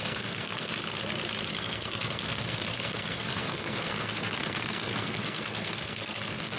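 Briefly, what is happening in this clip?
Drag racing car engines running loudly at the starting line.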